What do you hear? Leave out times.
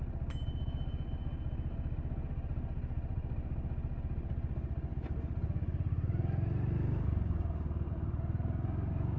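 Motorcycle engine running as the bike is ridden, with a steady drone.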